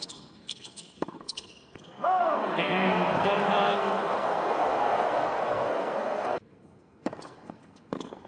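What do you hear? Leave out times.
Tennis ball bouncing and being struck by rackets on a hard court, sharp knocks over a quiet arena, each rally ending in a crowd bursting into cheers and applause.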